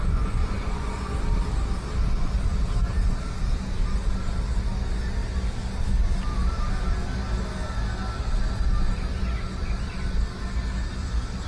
In the river bank, Hot weather, Traffic Sound, Birdsong
Wujie Township, Yilan County, Taiwan